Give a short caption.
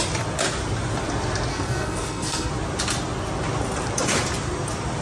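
Steady store hum at a shop checkout counter, with a handful of sharp clicks and knocks from handling at the till.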